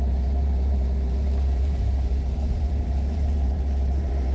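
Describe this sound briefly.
Komatsu PC78 excavator's diesel engine running steadily under hydraulic load, heard from inside the cab.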